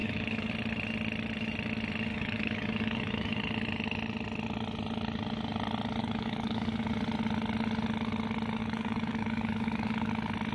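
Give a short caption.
Pneumatic rock drill hammering steadily as it bores a blast hole into hard stone, over the steady running of the tractor engine that drives its air compressor.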